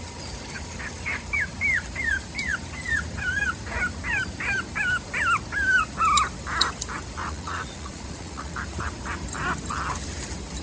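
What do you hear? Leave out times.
Month-old Pomeranian puppy whimpering.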